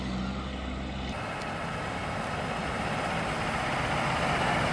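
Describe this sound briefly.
Heavy diesel trucks running along the road, with engine drone and tyre and road noise.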